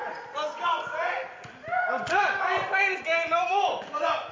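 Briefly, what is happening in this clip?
Basketballs bouncing on a hardwood court in a large arena, with players' voices calling and chattering over them.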